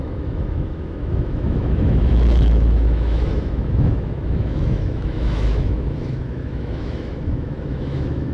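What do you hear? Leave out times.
Wind rushing and buffeting the microphone on a moving motor scooter, over the low running noise of the engine and tyres.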